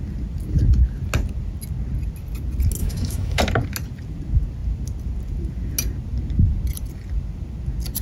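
Scattered faint clicks and light metallic clinks of a needle driver and tissue forceps being handled during suturing, the sharpest about three and a half seconds in, with soft low bumps of handling.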